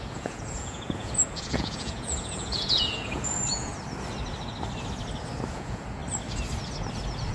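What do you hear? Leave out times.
Several songbirds singing and chirping.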